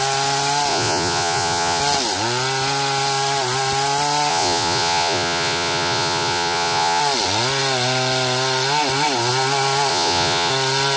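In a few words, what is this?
chainsaw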